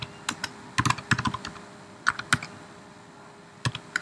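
Computer keyboard being typed on: an irregular run of about ten keystrokes over the first two and a half seconds, a pause, then a single keystroke near the end.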